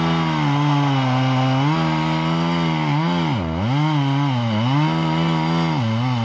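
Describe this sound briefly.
Husqvarna 365 two-stroke chainsaw running at full throttle while cutting into a pine trunk. Its engine pitch repeatedly sags and recovers as the chain loads up in the cut.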